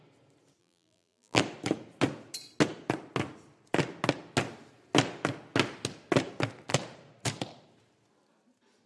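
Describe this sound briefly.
Rhythmic hand percussion.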